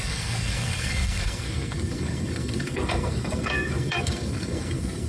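Steady rain hiss over a low rumble. About three seconds in comes a quick handful of sharp metallic clinks with a short ring, as a cast iron griddle is handled on a camp stove's grate.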